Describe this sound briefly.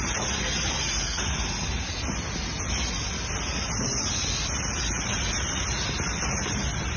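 Ribeye steaks and meat skewers sizzling on a hot gas grill: a steady hiss, with a few clicks of metal tongs.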